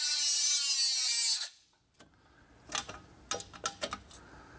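A 3-inch cutoff wheel cutting metal: a high whine over a loud hiss, which stops abruptly about one and a half seconds in. A few light metallic clicks and knocks follow.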